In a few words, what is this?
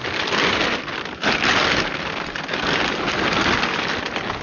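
plastic sheet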